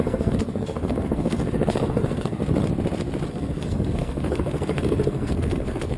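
Low, rough rumble of wind and harbor water with irregular buffeting.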